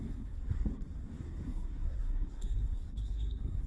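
Marker pen squeaking on a whiteboard while words are written, with several short high squeaks in the second half.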